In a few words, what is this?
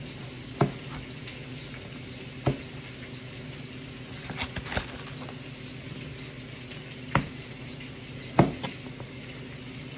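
knife chopping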